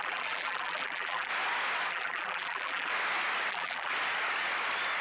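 Large tennis crowd applauding steadily, an even wash of clapping.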